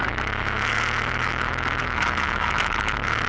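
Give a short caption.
BMW R1200GS Adventure's flat-twin engine running on the move, its pitch rising and falling with the throttle, under heavy wind noise on the microphone.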